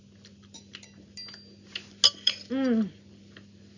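Stainless steel table knife and fork clinking and scraping on a ceramic plate while cutting steak: about half a dozen sharp clinks with a short metallic ring. About two and a half seconds in, a brief hummed voice sound falling in pitch.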